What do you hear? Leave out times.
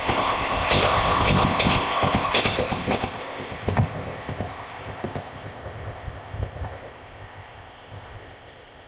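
Seto Ohashi Anpanman Torokko sightseeing train passing at close range.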